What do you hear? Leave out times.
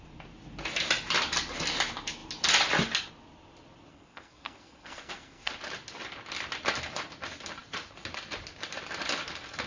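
Clear plastic zip-lock bag crinkling and rustling in intermittent patches as it is handled with butter slices inside.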